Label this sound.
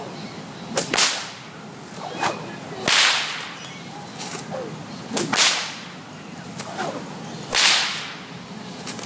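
whip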